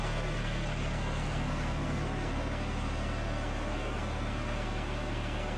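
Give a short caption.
Wood-Mizer LT40 Wide band sawmill running steadily as its head saws a slab off a Southern Yellow Pine log.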